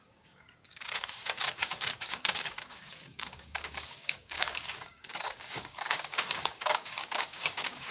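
Scissors cutting through a large sheet of pattern paper, the paper crinkling and rustling as it is handled, starting about a second in.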